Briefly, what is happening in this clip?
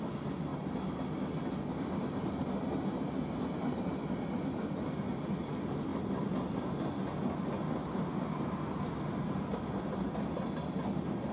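Freight train cars rolling past at speed.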